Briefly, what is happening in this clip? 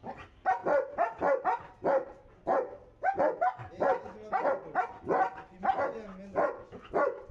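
A caged dog barking.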